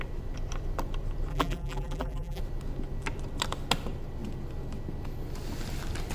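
Scattered sharp plastic clicks and taps as a small plastic module is pushed into a slot on a Makita XGT vacuum cleaner's control panel and the panel is pressed, the loudest click about three and a half seconds in. Denser rustling and knocking from handling near the end.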